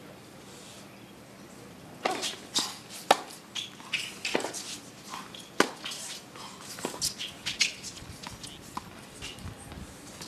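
Tennis ball struck back and forth by racket strings in a rally: a sharp pock about every second and a quarter, with fainter ticks between the shots.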